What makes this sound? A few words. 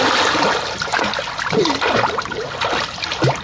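swimming splashes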